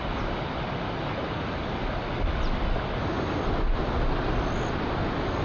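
Steady rushing of a shallow mountain stream running over riffles, with low wind buffeting on the microphone.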